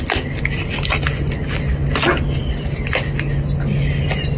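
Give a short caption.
Cardboard box of powdered bleach being torn open by hand: a string of short ripping and crackling snaps of paperboard.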